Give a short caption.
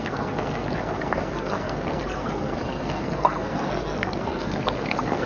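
River rapids rushing over rocks: a steady, dense wash of churning water with small splashes crackling through it.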